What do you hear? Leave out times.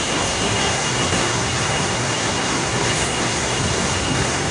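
US Bottlers PF-24 bottle filler running, a steady loud rushing noise with a thin high whine.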